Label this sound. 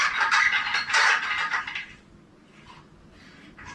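Allen wrench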